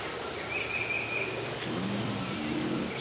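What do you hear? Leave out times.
A group of feral hogs grunting low and repeatedly as they feed.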